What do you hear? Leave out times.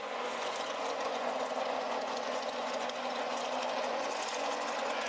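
Gas engine of a red square-body Chevrolet 4x4 pulling truck running flat out at high revs under load while dragging the pulling sled.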